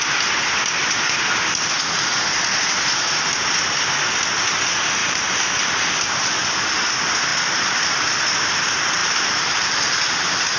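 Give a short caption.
Powerlooms running in a weaving shed: a loud, steady, dense clatter without pause.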